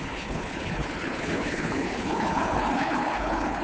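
Street traffic noise with a car driving up close, its engine and tyre noise growing a little louder in the second half.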